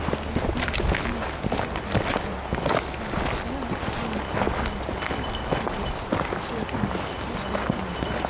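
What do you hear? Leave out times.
Footsteps of people walking on a dirt trail: a run of irregular, sharp steps on soil and small stones.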